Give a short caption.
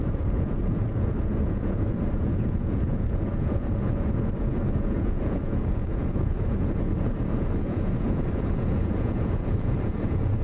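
Steady road noise of a car driving at speed, heard from inside the cabin: a low, even rumble of tyres and engine.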